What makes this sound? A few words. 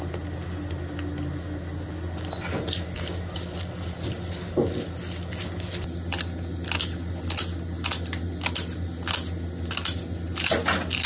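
scissors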